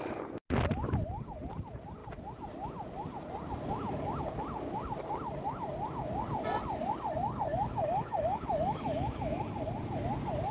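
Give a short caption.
An emergency-vehicle siren in a rapid yelp.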